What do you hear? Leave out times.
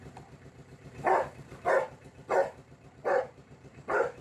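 Rottweiler barking angrily in short, sharp single barks at uneven intervals, sometimes in quick runs of two or three, over a low steady rumble.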